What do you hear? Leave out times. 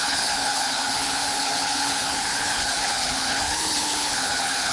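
FPV racing quadcopter's brushless motors and propellers whining in flight, recorded loud and close on the onboard camera.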